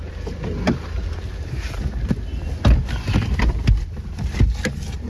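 Renault Duster running and moving off: a steady low rumble with wind buffeting the microphone and several sharp knocks.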